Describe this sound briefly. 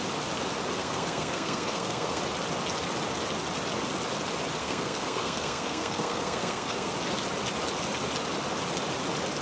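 Steady rain falling, with faint scattered ticks of drops landing close by.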